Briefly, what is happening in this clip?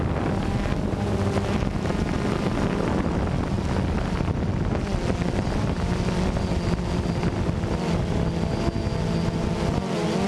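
DJI Phantom 2 quadcopter's four motors and propellers buzzing steadily in flight, picked up by the onboard camera.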